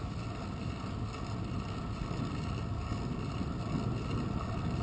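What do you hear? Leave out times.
Steady rush of wind and road rumble picked up by a handlebar-mounted GoPro Hero 2 on a moving bicycle, with city traffic around it.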